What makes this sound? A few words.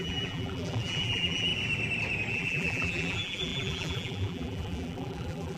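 animal call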